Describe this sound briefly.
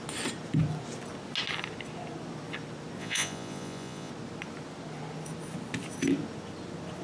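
Small metal V-belt pulleys handled on a tabletop.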